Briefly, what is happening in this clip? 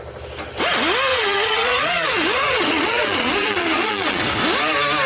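Pneumatic cut-off wheel cutting the sheet-steel lip off a welded-in quarter-panel patch, its whine wavering in pitch as it cuts.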